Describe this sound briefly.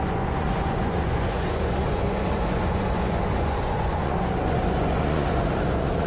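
Sodi RX-8 kart's 270cc four-stroke single-cylinder engine running hard under a lap of qualifying, its pitch dipping and climbing again several times through the corners. It is heard with heavy wind rush on a helmet-mounted camera.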